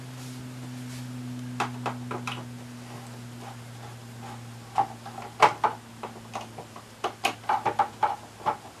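Screwdriver and hands working the screws and trim of a propane fridge's top cover: scattered small clicks, taps and knocks, a few about one and a half seconds in and a busy run in the second half. A steady low hum runs underneath and slowly fades.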